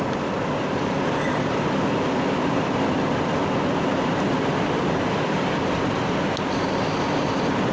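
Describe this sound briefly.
Steady road and engine noise heard inside the cabin of a moving car, with a few faint clicks.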